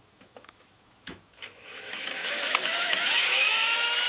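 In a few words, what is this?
drill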